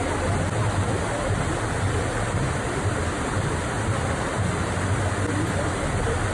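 Artificial pool waterfall pouring off a rock ledge into a swimming pool: a steady, unbroken rush of falling water.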